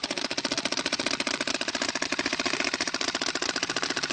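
Two Invert Mini paintball markers on a shared split remote air line firing together in full auto, a fast, even stream of pops that the setup's owner puts at about 44 balls a second combined.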